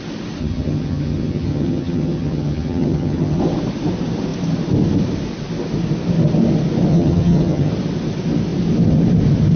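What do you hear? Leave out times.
Steady heavy rain falling on a street.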